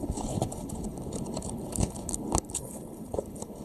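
Footsteps crunching and crackling over dry straw and broken wooden debris, in irregular steps with a sharper knock about two and a half seconds in.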